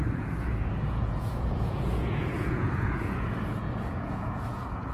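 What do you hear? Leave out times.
Street traffic: a car driving past.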